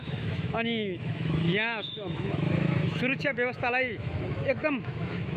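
Voices of people talking close by, over the low running of a passing vehicle engine and street noise.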